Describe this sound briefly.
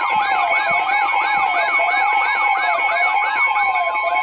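Midland weather alert radio sounding its warning alarm for a Special Marine Warning.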